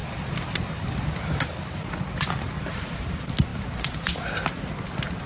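Wood fire in a steel fire pit crackling, with sharp, irregular pops over a steady low rumble.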